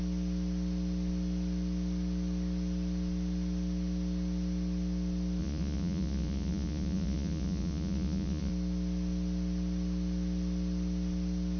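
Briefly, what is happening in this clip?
Steady electrical mains hum with a faint buzz and hiss above it, unchanging; no sound from the filmed scene is heard. It is typical of a transfer of silent film.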